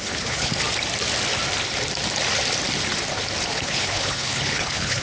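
Water lapping and trickling, with a low steady hum underneath that grows a little near the end: the twin diesel engines of the motor ship MS Graf Zeppelin as it comes into harbour.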